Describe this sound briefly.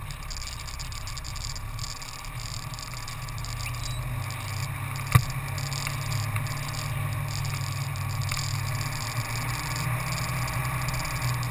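Engine of an off-road vehicle running steadily while driven along a dirt track, with continuous rumble and road noise from the tyres on the dirt.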